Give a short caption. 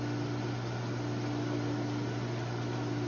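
A machine running with a steady low hum.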